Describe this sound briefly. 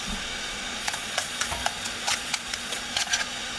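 Coal forge blower running with a steady rush of air while lumps of coal clink and clatter as they are raked over the hot steel.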